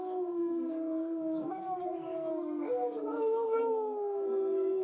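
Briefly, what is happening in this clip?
Basset hounds howling in long, wavering howls.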